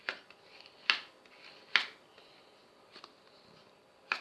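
A thin, clear plastic sheet handled and peeled over a paper towel during nail-art stamping, giving a few sharp plastic clicks with light rustling between them.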